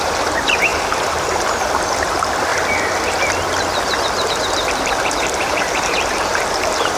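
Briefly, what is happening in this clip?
Shallow water gurgling and flowing steadily.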